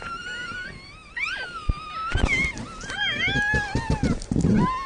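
A pug whining in a run of high, wavering cries. A sharp knock about halfway through is the loudest moment, with rustling of blankets around it.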